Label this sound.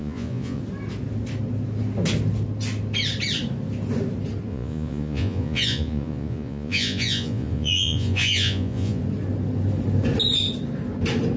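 parakeet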